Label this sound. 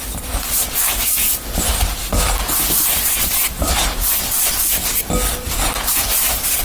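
flour rubbing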